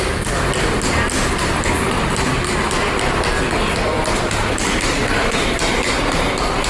Zhuwei Station, New Taipei City - In subway stations